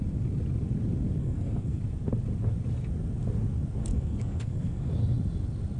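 A small boat's outboard motor running under way, heard as a steady low rumble mixed with wind on the microphone, with a few light clicks about three and a half seconds in.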